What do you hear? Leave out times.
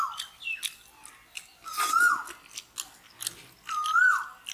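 People chewing fried fish with their mouths open, with wet smacking clicks.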